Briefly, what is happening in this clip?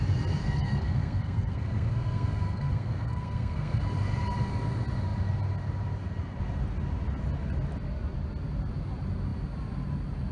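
Zurich trams passing at close range.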